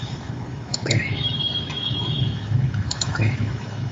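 Computer mouse clicking: a quick pair of clicks about a second in and another pair about three seconds in.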